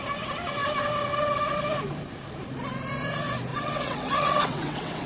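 RC mono hull boat's Tenshock brushless electric motor running at speed: a steady high whine that falls away for about a second around one and a half seconds in, comes back, and swells briefly near the end.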